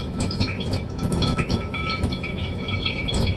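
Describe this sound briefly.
Liquid draining from a partly opened can of tuna, dripping and trickling faintly into a bowl in uneven spells, with small scattered clicks.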